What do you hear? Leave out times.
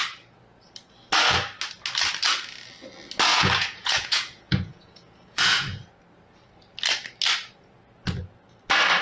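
Spring-powered airsoft Taurus PT24/7 pistol being cocked and fired again and again.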